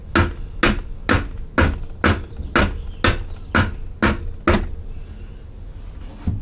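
Wooden board holding a glass Pyrex dish of wet plaster of Paris knocked down on the workbench again and again, about two knocks a second. The knocking stops about two-thirds of the way through. It is done to bring trapped air bubbles up out of the plaster before it sets.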